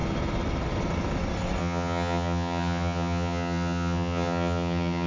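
Sport motorcycle engine running under way, heard from the rider's seat over a heavy low rumble of wind and road. The engine note climbs steadily, dips briefly about four seconds in, then climbs again.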